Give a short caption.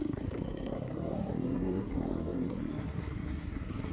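Yamaha motocross bike's engine revving hard and dropping back over and over as it is ridden around a dirt track, its pitch climbing and falling with each burst of throttle and gear change. Heard up close from a camera mounted on the bike.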